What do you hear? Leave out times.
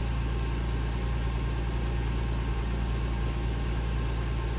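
2001 Porsche 911 Carrera's flat-six engine idling steadily through its twin exhaust tips, warming up after a cold start.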